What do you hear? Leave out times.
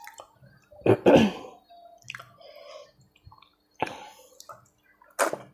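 Close-up wet eating sounds: chewing, lip smacks and mouth clicks as rice with dal and vegetables is eaten by hand, with squishing as fingers mix the rice on a steel plate.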